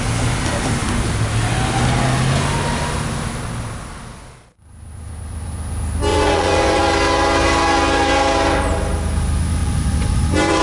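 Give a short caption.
Diesel locomotive air horn sounding two long blasts, a short one and a long one over the low rumble of a moving freight train.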